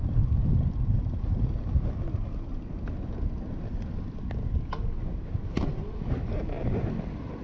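Wind buffeting the microphone and tyre and road rumble from a bicycle riding along, a steady low rumble. A few sharp clicks and knocks come around the middle.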